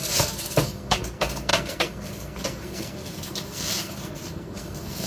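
A quick series of light taps and knocks, about seven in the first two and a half seconds, from a hand pressing freshly glued L-beading down onto the top edge of wall panelling.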